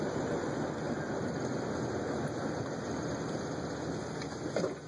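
Cabin noise of a 1995 Jeep Wrangler coasting slowly: a steady rumble of engine and tyres, easing off near the end.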